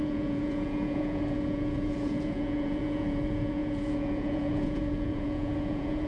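Aircraft de-icing truck running, heard from inside its raised boom cab: a loud, steady mechanical drone with a constant hum as the engine and fluid pump work while de-icing fluid is sprayed onto the airliner.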